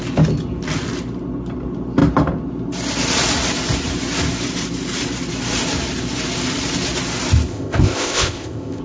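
Kitchen work noise: a few sharp knocks and clatters, then a steady rushing hiss that starts suddenly about two and a half seconds in and lasts about six seconds, with two more knocks near its end.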